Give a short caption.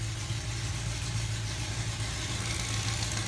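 Carbureted 2008 Chevy 6.0L LS V8 with a VCM 21 cam and 823 rectangle-port heads, running steadily at idle through short upright open headers.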